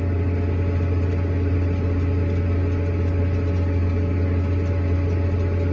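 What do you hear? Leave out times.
Tractor engine running at a steady speed while the tractor drives, heard from inside the cab. It is a constant low drone with a few steady humming tones above it, unchanging throughout.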